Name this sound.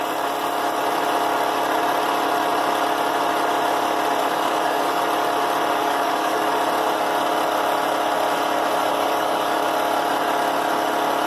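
drill press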